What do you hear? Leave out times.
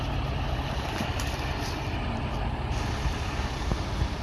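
Large emergency vehicles' engines idling, a steady low hum throughout.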